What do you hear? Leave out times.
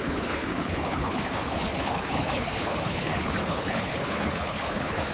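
Fast-flowing creek rushing over rocks and a small cascade: a steady rush of water.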